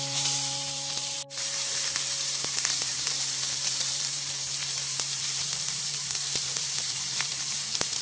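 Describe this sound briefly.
Sizzling of halved boiled eggs and masala frying in a small steel kadai, with faint ticks of the stirring spoon against the pan.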